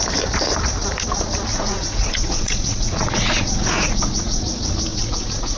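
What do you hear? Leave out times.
Steady high chirring of insects, with a person's chewing and lip-smacks over pork intestines eaten by hand showing as short sharp clicks here and there.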